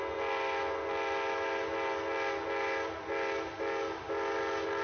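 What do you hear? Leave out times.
Amtrak GE Genesis diesel locomotive's multi-note air horn blowing as the train comes through at speed.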